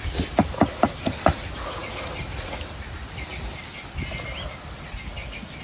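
Cleaver chopping on a thick wooden chopping block: five quick, sharp chops about half a second in, then only faint background.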